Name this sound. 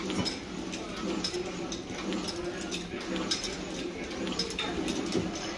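cable machine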